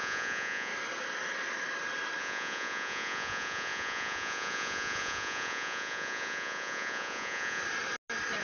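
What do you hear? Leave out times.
Old Revlon hand-held hair dryer blowing continuously with a steady whine over its rush of air, drying a coat of chalk paint.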